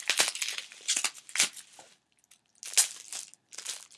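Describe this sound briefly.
Plastic wrapping around a small memo pad crinkling rapidly as it is handled and pulled open.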